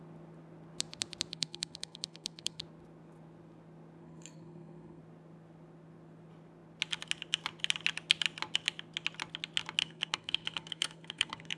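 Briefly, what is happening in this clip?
Typing on a Frog by Geonworks mechanical keyboard with stem-lubed TTC Wind linear switches on an aluminum plate.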